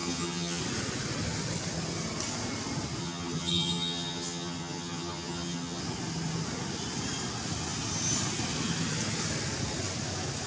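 Steady low rumble of background vehicle traffic, with a brief high-pitched chirp about three and a half seconds in and a fainter one about seven and a half seconds in.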